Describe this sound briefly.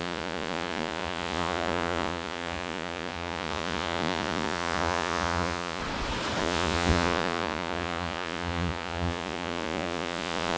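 Small waves washing onto a sandy beach, with wind buffeting the microphone.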